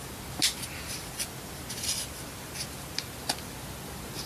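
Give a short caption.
Fingers prising at the lid of a clear plastic deli cup: scattered clicks and light scratching of the plastic.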